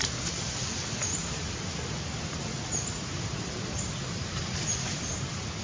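Steady outdoor background hiss with four brief, faint, high-pitched chirps spread through it.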